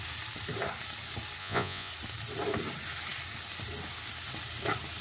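Freshly added chopped onions sizzling in hot oil in a non-stick pan, stirred with a spatula. A steady frying hiss runs throughout, with a few short scrapes and taps of the spatula against the pan.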